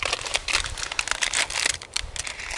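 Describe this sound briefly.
Crinkling, crackling handling noise from a collapsible plastic cup and a thermos.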